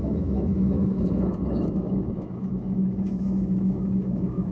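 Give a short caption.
Steady low rumble and hum of a gondola cabin travelling along its cable, with a constant pitched drone underneath.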